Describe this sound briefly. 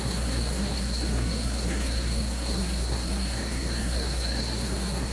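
Crickets chirping in a steady high trill, over a steady low electrical hum.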